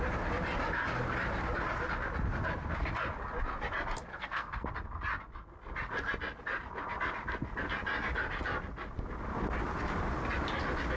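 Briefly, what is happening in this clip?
Siberian husky panting hard and continuously, in uneven puffs with brief lulls.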